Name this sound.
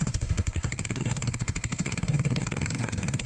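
motorcycle engine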